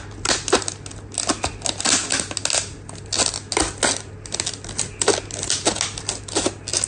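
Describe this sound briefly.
Scissors snipping through a stiff plastic blister pack around a padlock.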